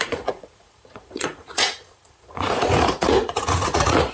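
Utility knife blade cutting into the end of a cardboard box: a few short scratchy strokes, then from about halfway a continuous scraping cut.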